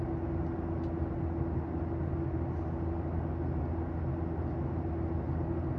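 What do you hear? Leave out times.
Steady cabin noise of a Boeing 737-800 in flight, heard inside the cabin: the drone of its CFM56-7B turbofan engines and rushing airflow, with a steady two-note hum.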